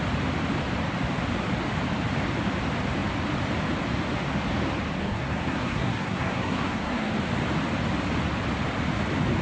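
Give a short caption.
A flooded waterfall: the river in spate pours over rock ledges and churns through rapids in a loud, steady rush.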